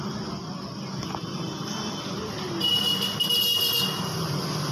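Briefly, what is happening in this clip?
Indistinct voices over steady outdoor background noise.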